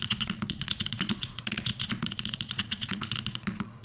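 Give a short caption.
Fast, continuous typing on a GrayStudio Think6.5 V2 LE custom mechanical keyboard built with U4T tactile switches lubed Gazzew-style with 3204, a POM plate, Durock V2 stabilizers, silicone case foam without PCB foam, and GMK Cafe keycaps.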